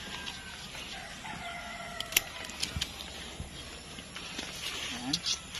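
A rooster crowing once, a long drawn-out call through the first half. It comes with a few sharp snips of scissors cutting okra pods off their stems, the loudest about halfway through.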